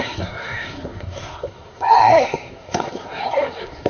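Players shouting calls on an outdoor soft tennis court, with one loud drawn-out cry rising and falling in pitch about two seconds in and shorter calls around it. A single sharp knock sounds just before three seconds.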